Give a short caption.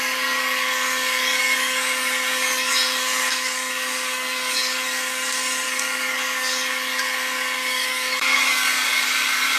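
Thickness planer running with a steady hum as a wooden board feeds through and is planed.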